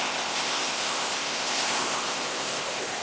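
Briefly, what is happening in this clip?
Surf breaking and washing up a sandy beach: a steady rush of wave noise that swells and eases a little.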